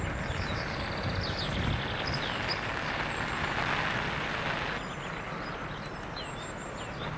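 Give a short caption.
Outdoor ambience: small birds chirping and twittering over a steady background noise.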